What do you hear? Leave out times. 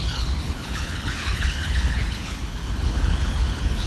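Woodland ambience: scattered bird calls over a low, steady rumble.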